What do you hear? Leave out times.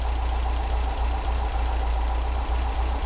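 MGB's 1.8-litre B-series four-cylinder engine idling steadily on twin SU carburetors with the air cleaners off. One carburetor's jet is being screwed up to lean out a slightly rich mixture.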